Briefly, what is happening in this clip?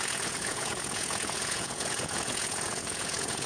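Class 37 diesel locomotive's English Electric V12 engine working hard under power at speed, with wind rushing over the microphone and steady rail noise.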